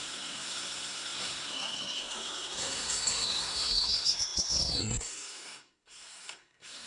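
Cordless drill with a quarter-inch bit boring a hole up into a wooden beam. It runs steadily for about six seconds, its whine rising in pitch partway through, then stops, followed by two short bursts of the drill.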